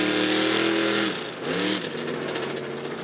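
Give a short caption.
Mud-racing truck engine revving hard around a dirt track, its pitch climbing and falling again and again as the throttle is worked and gears change, over the noise of tyres throwing dirt and mud.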